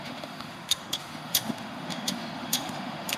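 Light, irregular clicks of footsteps and of a handheld iPod being jostled while walking, roughly two a second, over a faint steady outdoor background hum.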